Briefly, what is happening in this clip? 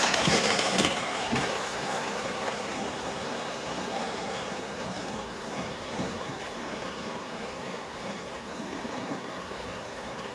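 Märklin H0 model train, an ÖBB class 1118 electric locomotive (Märklin 3369, fitted with a high-performance motor and ball bearings) pulling eight TEE coaches on metal track, running past.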